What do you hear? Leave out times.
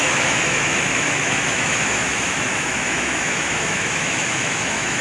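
Electric pet hair clippers running continuously as they cut a toy poodle's coat: a steady, even whirring buzz with no breaks.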